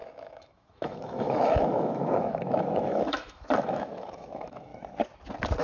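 Skateboard wheels rolling on rough asphalt, starting about a second in and fading after a few seconds. A few sharp clacks of the board against the pavement come in the second half. The sound cuts off suddenly near the end.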